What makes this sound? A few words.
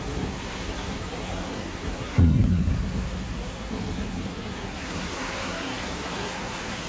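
ship collapse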